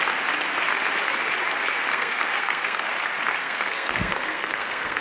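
Large audience applauding steadily after a speech, with a brief low thump about four seconds in.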